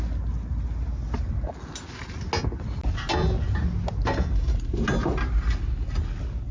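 Metal tools and suspension parts clanking and knocking as hands work on a car's rear suspension: a handful of sharp metallic knocks, the loudest about two and a half and three seconds in, over a steady low rumble.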